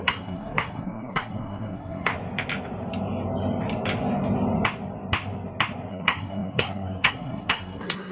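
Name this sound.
hammer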